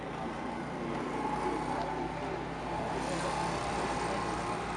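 Car engine running steadily, with a swell of hissing road noise about three seconds in.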